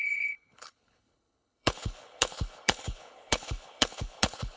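Shot timer beeps once, then about a second and a half later a pistol fires six quick shots about half a second apart, three on each of two targets, with a slightly longer gap after the third shot as the shooter moves to the second target.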